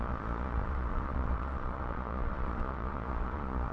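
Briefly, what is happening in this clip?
Steady tyre, wind and engine noise of a car cruising at highway speed.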